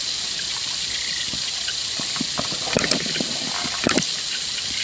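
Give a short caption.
Scattered short splashes and sharp knocks from a water snake caught on a line, twisting at the surface of shallow water, over a faint steady hiss.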